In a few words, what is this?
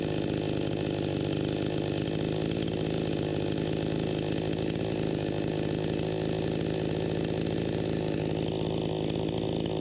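chainsaw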